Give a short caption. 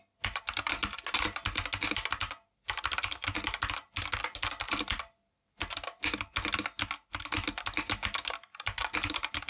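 Typing on a Womier WK61 60% hot-swap mechanical keyboard with pudding keycaps.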